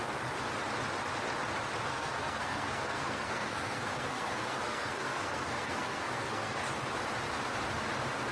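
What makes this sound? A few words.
rain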